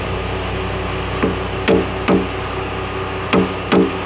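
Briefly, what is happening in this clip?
A chisel is knocked into a squared timber with several sharp taps, scoring a plumb line.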